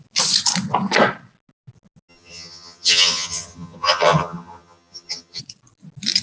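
Scissors snipping through thin origami paper in short runs of crisp cuts: a cluster about half a second in, another about three seconds in, then a few small snips near the end.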